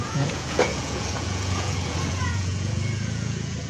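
Low engine rumble of a vehicle swelling and then easing over a few seconds, with a sharp click about a second in.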